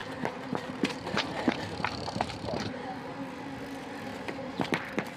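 Sharp clicks and knocks on paving from a cyclocross rider and bicycle: about three a second at first, then a quicker cluster about four and a half seconds in.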